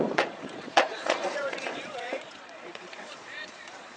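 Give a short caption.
Referee's whistle.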